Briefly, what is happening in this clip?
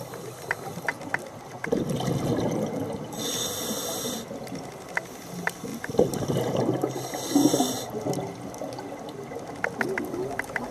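Scuba diver breathing through a regulator underwater.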